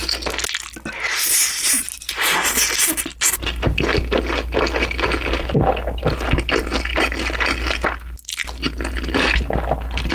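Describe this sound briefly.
Close-miked eating: crunchy chewing of sauced fried chicken in many quick, irregular crackles.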